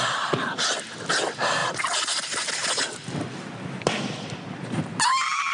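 A man making wordless vocal noises, breathy hissing and sputtering with sharp clicks, while acting out being high on drugs. Near the end come a high-pitched wail that rises and then falls away.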